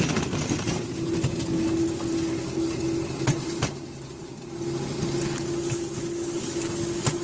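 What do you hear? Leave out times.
A homemade electric railkart with two 500 W motors rolling along old railroad track.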